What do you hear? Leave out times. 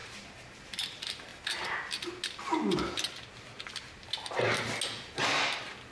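Steel balls, cage and inner race of a BMW E36 half shaft's CV joint clicking and clinking as the joint is twisted by hand to drop in the last ball.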